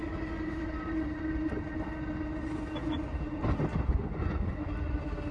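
E233-series electric train running, heard inside the driver's cab: a steady rumble of wheels on the track under a steady hum, with a brief clatter about three and a half seconds in.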